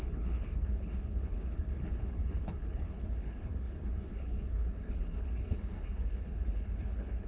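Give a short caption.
Steady low rumble of a car being driven, engine and tyre noise.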